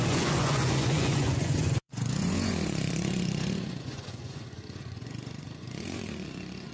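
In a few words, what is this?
motorcycle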